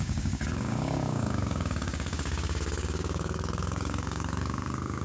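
Sport ATV engine revving up close: it gets loud about half a second in, rises and falls in pitch, then runs steadily.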